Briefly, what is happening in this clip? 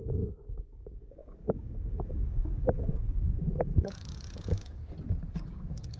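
Muffled low rumble of water heard through a camera held underwater.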